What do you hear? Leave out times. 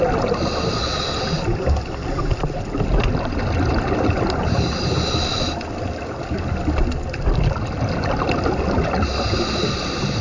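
Scuba diver breathing through a regulator underwater.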